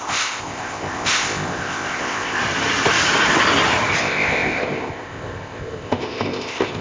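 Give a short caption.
Steam train passing close by.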